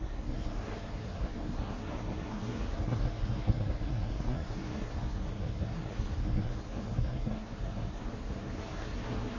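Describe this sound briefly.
Sea surf washing onto a sandy beach, a steady rushing hiss, with wind buffeting the microphone in a low rumble.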